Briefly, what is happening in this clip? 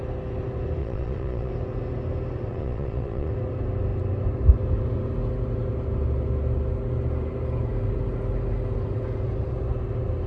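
Lasko CT32791 ceramic tower space heater running, its blower fan giving a steady hum over a low rumble.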